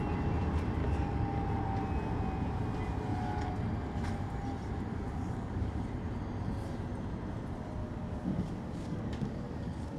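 Keikyu New 1000 series electric train running, heard from the driver's cab: a steady rumble of wheels on the track with a faint motor whine that slowly falls in pitch as the train slows on the approach to a station. A few light clicks sound from the track.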